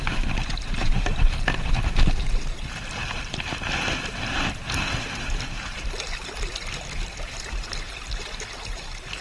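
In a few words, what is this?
river water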